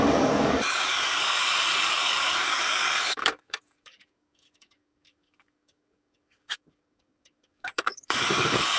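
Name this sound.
gas torch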